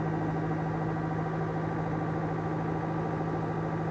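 Pressure washer running with a steady hum as its jet washes out a livestock trailer.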